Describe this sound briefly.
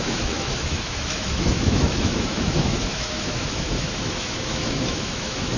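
Steady heavy rain hiss with thunder.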